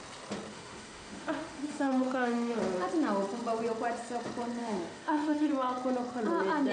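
Food sizzling in a pan, a steady frying hiss. From about one and a half seconds in, a woman's voice talking over it is the loudest sound.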